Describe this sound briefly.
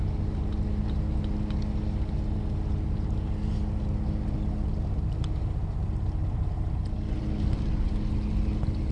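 Fishing boat's engine running steadily, a continuous low hum with a steady tone.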